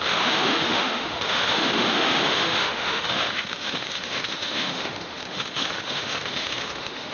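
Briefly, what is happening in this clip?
Woven plastic sacks rustling and crinkling loudly as they are handled and hung up, in surges that come and go.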